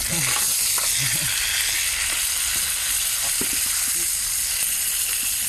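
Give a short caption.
Beef steak sizzling in a frying pan over a wood fire while it is turned with chopsticks.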